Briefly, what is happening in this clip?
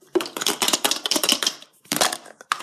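Hands handling hard plastic toys and a plastic surprise-egg capsule, with a toy car set down and the capsule picked up and worked open. A few faint clicks.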